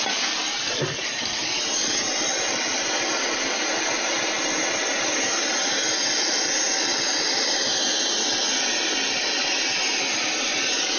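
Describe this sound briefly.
Blowtorch flame hissing steadily as it heats a copper pipe assembly to melt solder into the joints.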